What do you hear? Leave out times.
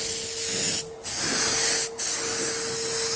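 YT160 (R500) low-volume, low-pressure spray gun spraying a coat of clear with a steady hiss of air and atomised paint, over a faint steady tone.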